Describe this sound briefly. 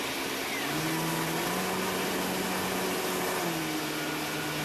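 Piper Pawnee's piston engine and propeller droning inside the cockpit in flight, loud and steady.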